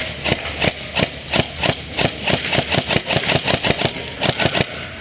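Airsoft guns firing in quick succession: a rapid run of sharp cracks, about five or six a second, that stops shortly before the end.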